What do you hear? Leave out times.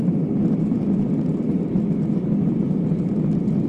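Airbus A320 jet engines and rolling noise heard from inside the cabin as the airliner moves along the runway, a steady, loud, low engine noise that holds level throughout.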